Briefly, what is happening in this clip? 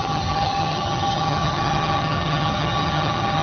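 Goodman furnace starting a heating cycle: its draft inducer motor, just spun up, runs with a steady hum.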